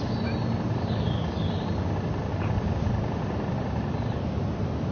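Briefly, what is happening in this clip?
Steady outdoor background noise.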